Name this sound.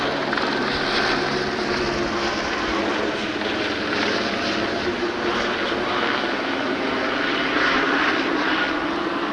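aircraft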